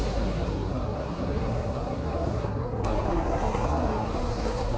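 Motorcycle riding through city traffic: steady road and wind noise with the bike's engine running underneath.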